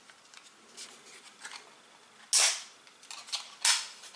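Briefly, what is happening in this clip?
A few sharp plastic clicks.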